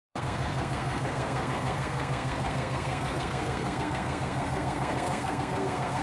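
Motorboat engine running steadily while the boat is under way, a fast pulsing drone, with water rushing past the hull. The sound cuts out completely for the first half-second or so, then the drone returns.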